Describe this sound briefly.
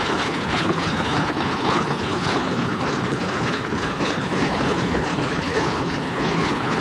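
Freight train rolling past at close range: the steel wheels of loaded flatcars rumble and clatter steadily over the rails.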